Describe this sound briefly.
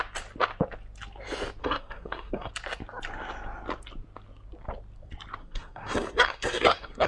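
Spicy enoki mushrooms in chili-oil broth being eaten close to a clip-on microphone: repeated bouts of slurping and wet chewing, with a few short lulls.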